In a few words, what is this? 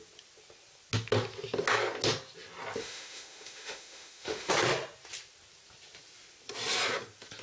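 plastic bag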